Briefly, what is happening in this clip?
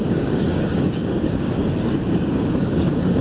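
CSX freight train's cars rolling past close by: a steady rumble of steel wheels on the rails.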